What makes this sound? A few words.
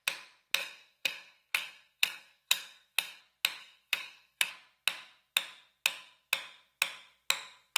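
hammer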